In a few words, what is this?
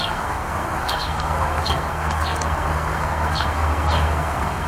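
songbird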